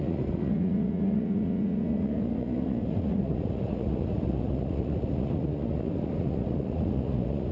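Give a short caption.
A car's engine being driven hard on a track, its note dropping and climbing again as the driver comes off the throttle and accelerates.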